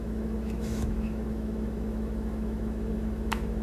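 Steady low electrical hum of room background, with two faint brief clicks, one about a second in and one near the end.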